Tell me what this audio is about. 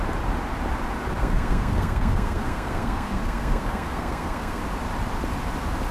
Sound effects > Natural elements and explosions
Walking on a stormy night, recorded using a TASCAM DR-05X